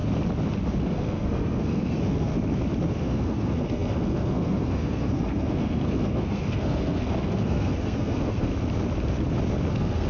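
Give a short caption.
Steady rush of wind and road noise from a car travelling at highway speed, with wind buffeting the microphone.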